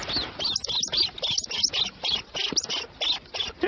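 A small animal squeaking: quick, high-pitched chirps, several a second, in short runs.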